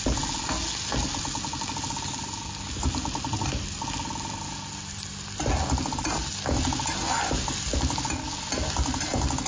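Metal spatula stirring and scraping chopped red amaranth stems and onion in a hot kadhai over a steady frying sizzle. Sharp clicks of the spatula against the pan come more often and louder in the second half. The stems are being partly cooked before the leaves go in.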